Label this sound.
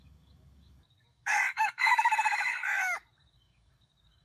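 rooster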